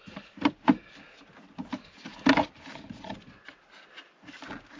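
Clips on a Jeep's engine air-filter housing unlatched by hand: several sharp plastic clicks, with plastic rubbing as the housing lid is worked loose for an air-filter change.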